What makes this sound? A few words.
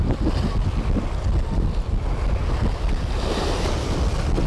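wind and waves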